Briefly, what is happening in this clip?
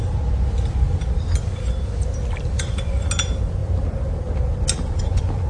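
Steady low rumble of an ocean liner under way.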